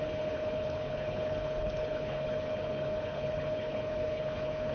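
Steady background hiss with a constant mid-pitched whine and a faint low hum. Two faint clicks come about a second apart near the start.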